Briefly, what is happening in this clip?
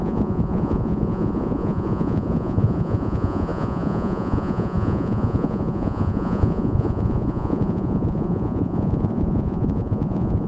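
Steady, loud wind rushing and buffeting over an action camera's microphone as it travels along a road.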